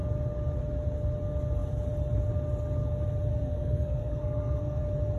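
Cabin noise of an airliner taxiing on the ground: a steady low rumble from the engines and the rolling gear, with a steady whine running through it.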